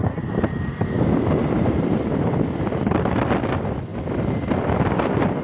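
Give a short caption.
Wind blowing across the microphone of a moving vehicle, over the vehicle's running noise.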